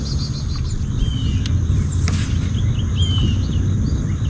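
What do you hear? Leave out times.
Lakeside morning ambience: birds chirping in short, repeated calls, over a steady low rumble and a thin steady high drone, with a few sharp clicks.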